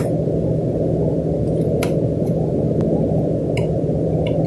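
A cardboard food box being handled: a few light clicks and taps of fingers on the cardboard, one near the start, one about two seconds in and a couple near the end, over a steady low background hum.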